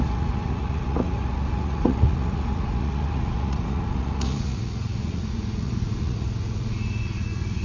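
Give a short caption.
A steady low hum like an engine idling.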